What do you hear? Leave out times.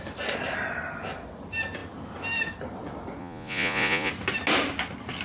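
Handling noise on a phone's microphone: rubbing and knocks.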